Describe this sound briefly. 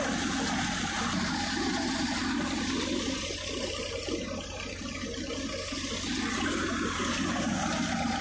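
Wheat thresher running at work: a loud, steady rushing of straw and chaff blowing through the machine.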